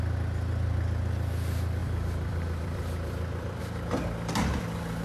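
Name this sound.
car engine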